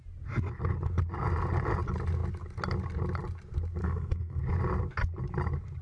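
Wind rush and rumbling handling noise on a body-worn camera's microphone as a paintball player sprints from the start to a bunker, broken by several sharp knocks.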